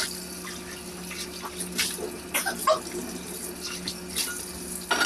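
Dishwasher running a wash cycle: water spraying and sloshing inside the machine over a steady hum, with a few light clicks and knocks scattered through.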